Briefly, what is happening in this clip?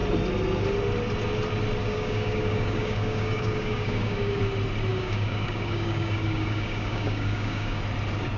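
Fendt 724 Vario tractor running under way, a steady low engine hum under a whine that rises and falls slowly in pitch as it manoeuvres.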